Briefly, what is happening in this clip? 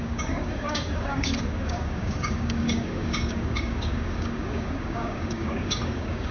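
Steady low rumble of road traffic, with scattered short light clicks and clinks over it.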